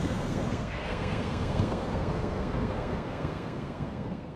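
Ocean surf breaking and washing up the sand, with wind rumbling on the microphone. The hiss of the wash swells about half a second in and eases off near the end.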